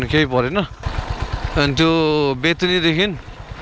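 Motorcycle engine running at a steady, low pace on a dirt road, with a man's voice talking loudly over it for most of the time.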